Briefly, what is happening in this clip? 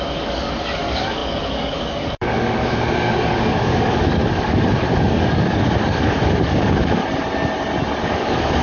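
Ludmilla-type six-axle diesel locomotive running light past.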